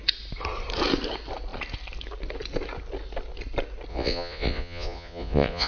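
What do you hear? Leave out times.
Close-miked eating sounds: a man biting and chewing braised pork belly with green beans and enoki, with many short, irregular smacks and clicks of the mouth.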